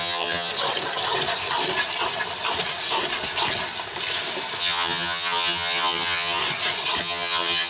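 Silicone spatula stirring and scraping thick grated-carrot halwa around a non-stick pot, an irregular run of soft scrapes.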